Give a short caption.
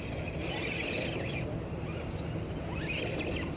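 Radio-controlled scale crawler truck's electric motor and drivetrain whining in short rising and falling pushes as the truck claws its way up over a fallen log.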